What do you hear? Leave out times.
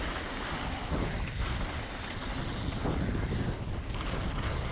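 Wind buffeting an action camera's microphone as a freeride mountain bike rolls fast down a dirt trail, with steady tyre noise and frequent small knocks and rattles from the bike over bumps.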